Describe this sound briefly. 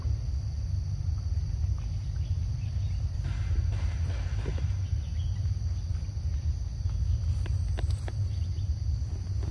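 Steady high-pitched chorus of forest insects over a continuous low rumble.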